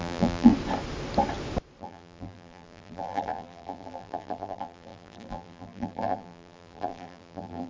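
Irregular rustling of camouflage clothing and small clicks and knocks of gear as a hunter shifts and stands up in a tree stand.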